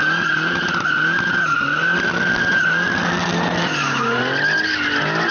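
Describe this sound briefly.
Cars doing donuts on asphalt: engines revving up and down over and over while the tyres squeal loudly.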